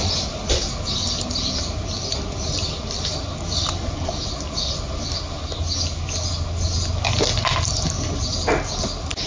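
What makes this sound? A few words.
bird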